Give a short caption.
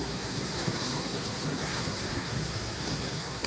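Honeybee swarm buzzing, with leaves rustling as the swarm is brushed and shaken off a branch into a cloth bag. A steady, evenly pulsing high insect trill runs underneath.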